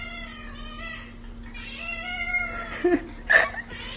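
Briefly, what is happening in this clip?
A cat meowing in long, drawn-out, wavering calls, four of them in a row.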